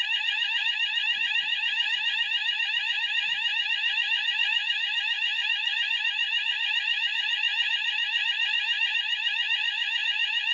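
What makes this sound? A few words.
fire alarm sounder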